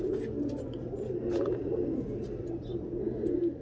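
Several Teddy pigeons cooing, their low coos overlapping continuously.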